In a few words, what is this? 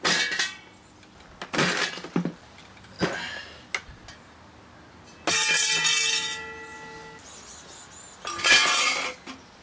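scrap metal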